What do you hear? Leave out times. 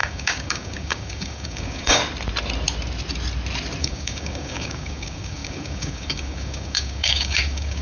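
Scattered sharp metallic clicks and snaps from an antique silver pocket watch being handled: the hinged case and swung-out movement being worked and closed.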